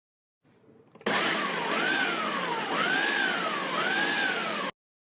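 Ninja Professional 1500-watt blender motor running a food-processor bowl, chopping a vegetable mixture. Its whine swells up and sags in pitch about once a second, then cuts off suddenly.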